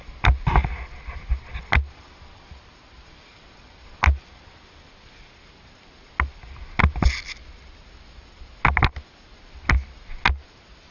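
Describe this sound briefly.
Handling noise while a landed parachute canopy is gathered up: about ten sharp knocks and clicks at irregular intervals, some in quick pairs, with brief rustling of the nylon between them.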